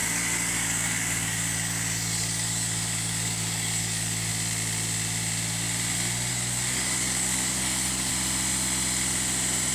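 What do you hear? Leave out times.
Small diesel engine of a Bolens DGT-1700 garden tractor idling steadily, still cold after a start in freezing weather.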